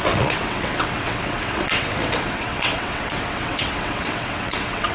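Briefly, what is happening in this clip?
Light, irregular clicks and ticks, about a dozen.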